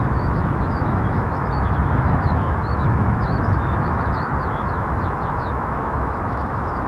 Contención Island Day 67 outer southwest - Walking to the sounds of Contención Island Day 67 Friday March 12th
The Drive Moor Place Woodlands Woodlands Avenue Westfield Grandstand Road
Back on rough grass
a lark sings beneath the wind
Distant figures
insect small
a lone runner strides
The smooth horizon north
prickles with buildings in the south